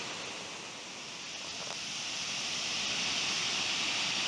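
Steady rushing of river rapids, growing louder over the second half, with a single faint click about halfway through.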